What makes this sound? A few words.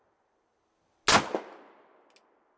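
revolver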